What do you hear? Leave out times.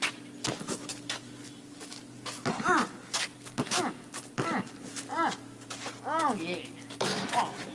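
Basketball bouncing on an outdoor asphalt court.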